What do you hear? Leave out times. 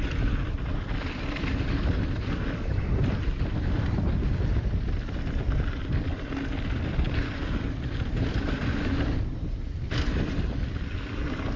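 Wind rushing over the microphone and a mountain bike's tyres rolling fast on a dry dirt trail, with a steady low hum and rougher stretches where the ground gets bumpier.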